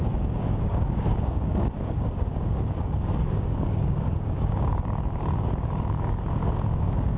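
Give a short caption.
Touring motorcycle cruising at a steady speed on the open road: a steady low engine drone mixed with wind and road rush.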